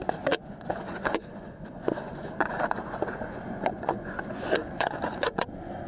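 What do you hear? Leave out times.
Hands handling a Mobius action camera strapped to a quadcopter: irregular clicks, knocks and rubbing right on the camera's microphone.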